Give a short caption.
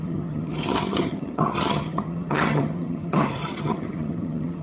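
Kitchen knife cutting raw bacon on a plastic cutting board.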